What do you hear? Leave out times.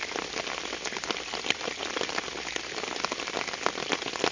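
Steady rain falling on a surface: an even hiss scattered with many separate drop ticks.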